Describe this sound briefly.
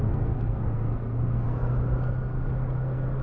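Yamaha MT25's parallel-twin engine running under way as the motorcycle climbs a road, its note slowly rising.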